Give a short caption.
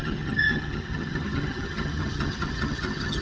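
Komatsu PC180LC-7 crawler excavator running steadily as its hydraulic boom, arm and bucket move.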